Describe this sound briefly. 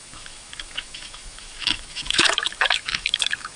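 Knocks and rubbing of a Water Wolf underwater camera being handled.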